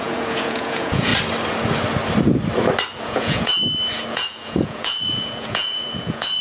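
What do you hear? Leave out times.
Electric angle grinder cutting a rusty steel bar.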